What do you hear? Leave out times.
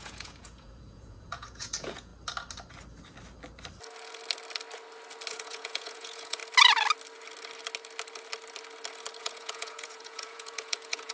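Light, irregular clicks and metallic taps from a wrench and screwdriver working the nut of a suspension support bolt as it is tightened.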